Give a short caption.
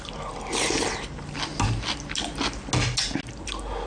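Close-miked eating of spicy beef soup with noodles: chewing and small clicks of chopsticks and spoon against the bowl, with three long slurps.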